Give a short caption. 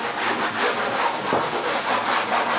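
A board duster being rubbed back and forth across a chalkboard, wiping off chalk writing in quick, repeated scrubbing strokes.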